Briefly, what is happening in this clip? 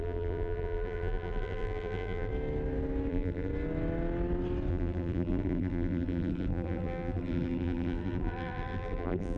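BMW S1000R's inline-four engine under way on the road, its revs climbing and falling several times through gear changes and throttle for the bends, over steady wind and road noise.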